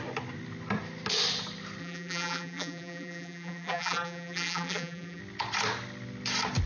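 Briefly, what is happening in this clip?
IKEA UTRUSTA push opener being handled and fitted to the cabinet frame: a series of irregular sharp plastic clicks and knocks.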